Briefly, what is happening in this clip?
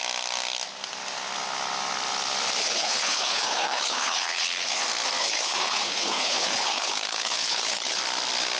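Several racing ATV engines revving hard around a dirt oval, their pitch rising and falling as they accelerate and back off through the turns.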